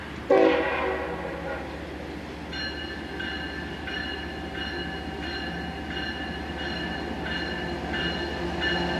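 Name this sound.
freight train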